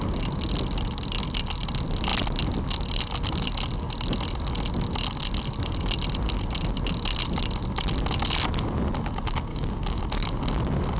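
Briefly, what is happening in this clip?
Loud, steady wind and road rush on a bicycle-mounted camera's microphone while riding in traffic, with frequent rattling clicks throughout.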